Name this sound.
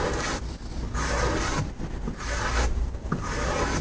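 hand plane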